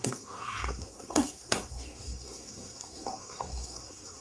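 Several sharp clinks of a metal ladle against a cooking pot while boiling vegetable soup is stirred. The strongest pair comes about one and a half seconds in.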